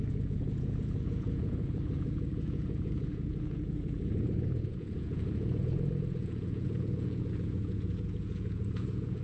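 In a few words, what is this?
truck engine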